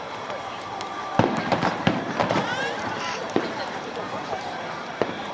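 Fireworks aerial shells bursting: a sharp bang about one and a half seconds in, then several more in quick succession over the next two seconds, with people talking around the microphone.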